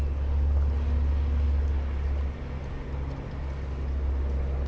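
Steady low rumble with a faint motor hum aboard a small fishing boat; the hum shifts in pitch about halfway through.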